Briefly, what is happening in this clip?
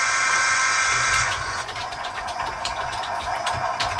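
Model diesel locomotive sound decoder playing its sounds through the model's small speaker.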